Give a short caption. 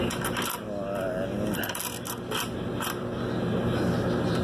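Loose pennies clinking and sliding against each other and on a wooden tabletop as a hand spreads and flips through them, with irregular clicks throughout.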